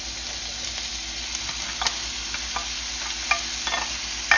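Vegetables sizzling in hot oil in an electric skillet, a steady hiss, while diced bell peppers are scraped off a plate into the pan, the utensil clinking sharply against the plate and pan about ten times.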